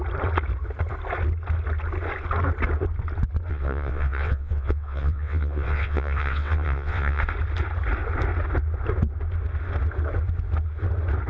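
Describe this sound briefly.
Sea water rushing and splashing against a surfboard, heard muffled through a GoPro Hero 3's waterproof housing over a deep, constant rumble.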